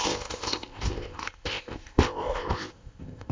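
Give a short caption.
Close-miked biting and chewing of a chocolate-dipped soft-serve cone: the hard chocolate shell crunches and cracks, with wet mouth sounds between bites.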